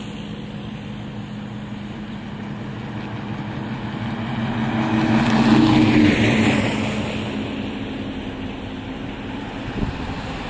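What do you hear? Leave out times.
Highway traffic: heavy diesel trucks running and passing in turn, each swelling and fading.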